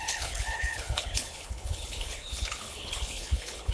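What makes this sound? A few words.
chicken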